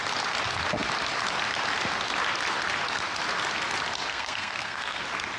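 A large congregation applauding, a dense patter of many hands clapping that dies away at the end.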